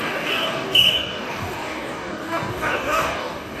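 Spectators and coaches chattering and calling out in a gym during a youth wrestling match, with a short high squeak about a second in.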